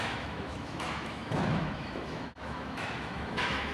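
Softballs thudding against a catcher's gear and glove as she blocks and receives them, a few dull impacts with the loudest about one and a half seconds in, over steady background noise.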